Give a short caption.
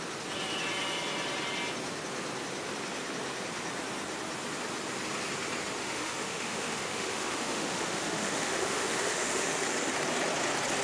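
S-gauge model trains running on the layout's track.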